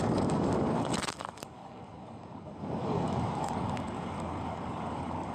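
Wind rushing over the microphone while riding fast on an electric bike, with one sharp knock about a second in and a few clicks after it; the rush drops for about a second and then comes back.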